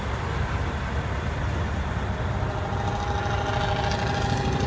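Semi-truck diesel engine idling steadily, a continuous low engine sound with a faint higher hum joining about three seconds in.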